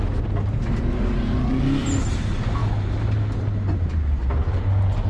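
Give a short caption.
Subaru WRX rally car's turbocharged flat-four engine being driven hard, its revs climbing and dropping again and again through the run, over a constant noise of tires on loose dirt.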